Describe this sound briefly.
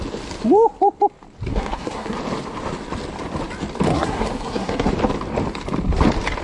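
Mountain bike rattling and knocking over a rough trail at speed, with a steady rush of wind noise.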